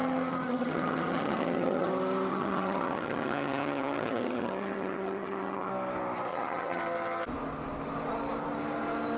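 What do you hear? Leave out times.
Aston Martin DBR9 GT1's naturally aspirated 6.0-litre V12 racing engine going past at speed, its pitch repeatedly climbing and dropping as it accelerates and shifts gear.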